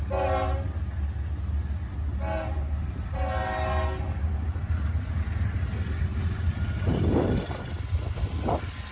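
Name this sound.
freight train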